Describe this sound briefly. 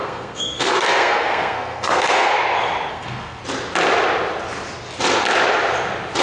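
Squash ball cracking off rackets and the court walls again and again through a long rally, each hit ringing in the court. Short high squeaks of shoes on the wooden floor come between the shots.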